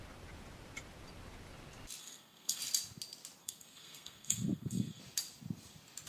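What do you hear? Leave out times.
A faint steady hiss.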